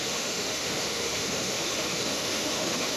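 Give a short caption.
A string of geared steam locomotives, Shays among them, rolling slowly past close by.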